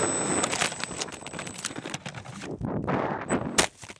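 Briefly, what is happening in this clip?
Twin-motor Dow Blue Fan Fold foam RC plane in flight, a steady rush of motor and airflow noise with a faint high whine.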